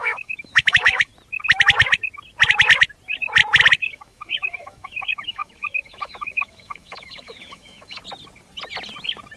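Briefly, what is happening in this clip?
Common quail calling.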